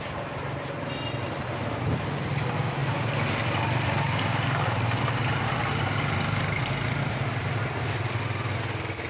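Street traffic with motorbikes running steadily, under the sizzle of rice paper frying in a pan on a portable gas stove. Near the end comes a short, sharp, high squeak as the wooden spatula scrapes the fried rice paper out of the pan onto a foam box.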